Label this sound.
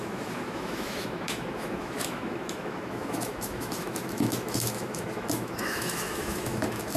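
plastic wrap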